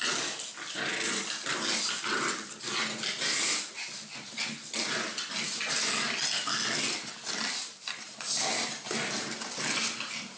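Puppies and an adult dog play-fighting, growling and yapping in a continuous, irregular scuffle of short bursts.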